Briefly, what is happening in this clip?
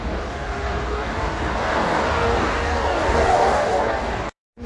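City bus engines running at a stop.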